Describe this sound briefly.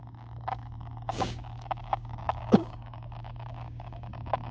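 Sound of an analog TV set receiving a weak distant signal.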